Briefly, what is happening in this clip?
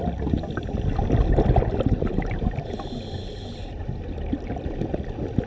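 Scuba diver breathing through a regulator underwater.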